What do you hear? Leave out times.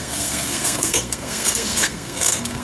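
Leather lace being threaded and pulled through the holes of a leather baseball glove with a lacing needle, giving irregular short scrapes and clicks as the glove is handled.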